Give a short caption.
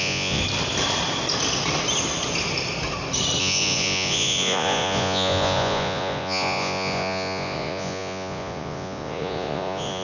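Badminton rallies: irregular sharp cracks of rackets hitting the shuttlecock.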